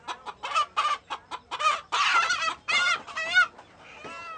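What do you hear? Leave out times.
Chicken squawking as it is handled.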